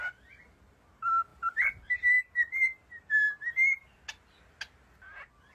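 Whiteface cockatiel whistling a short tune of clear notes that step up and down, after a brief rough call at the start. Two sharp clicks and a short call follow near the end.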